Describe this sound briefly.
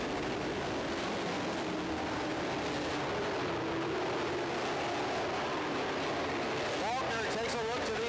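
Several dirt modified race cars' V8 engines running together as the cars circle the dirt track, a steady, continuous engine noise.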